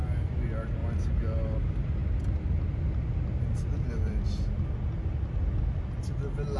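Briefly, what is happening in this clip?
Car cabin rumble of road and engine noise while driving on a snow-covered road.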